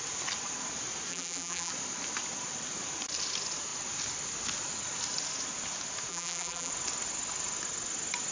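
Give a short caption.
Steady high-pitched drone of insects, with a few faint scattered clicks.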